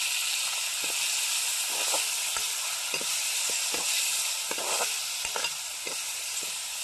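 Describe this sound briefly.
Sliced tomatoes sizzling loudly as they hit hot oil in a metal kadai.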